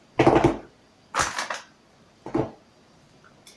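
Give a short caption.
Irregular knocks and scrapes of a plastic mixing bowl and a spoon as a stiff butter-and-coconut sweet mixture is kneaded by hand.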